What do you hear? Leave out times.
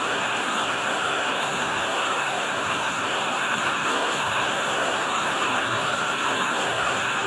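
Steady rain falling on banana leaves and on a shed roofed with shade netting and plastic sheeting.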